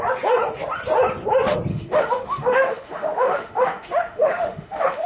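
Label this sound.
dog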